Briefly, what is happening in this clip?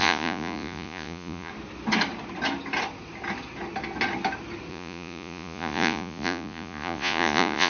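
Hitachi Zaxis excavator's diesel engine running steadily while its grapple drops and shifts rubber-wood logs onto a truck bed, giving repeated sharp wooden knocks and thuds, clustered in runs, as the logs land and strike one another.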